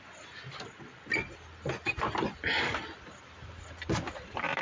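Metal clicks, scrapes and rattles of a steel sliding barrel bolt and hasp being worked on a bamboo door to unfasten it, with sharper knocks about a second in and again near the end.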